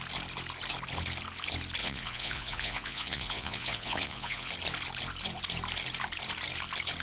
Srem, Andrews house, rumbling drainpipe during storm
Srem, Poland